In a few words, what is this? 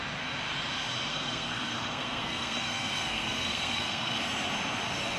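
jet engine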